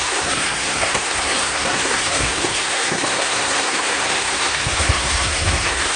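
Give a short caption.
Steady rush of water from a mountain waterfall and its stream.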